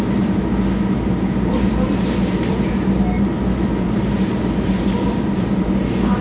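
Supermarket room tone: a steady low hum, probably from the store's refrigeration and ventilation, with faint, indistinct background sounds.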